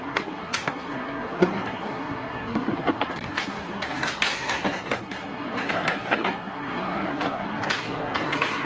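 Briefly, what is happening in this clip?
Repeated knocking and clattering of metal and plastic stall gear (crates, a stainless sink unit, folding stools) being handled and set down, over street traffic.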